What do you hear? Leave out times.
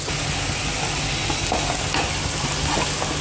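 Chopped onions, green chillies and curry leaves sizzling in hot oil in a nonstick pan, with a spatula stirring and scraping through them and a few sharp clicks against the pan. The onions are at the sautéing stage.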